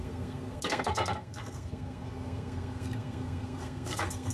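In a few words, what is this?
pouring liquid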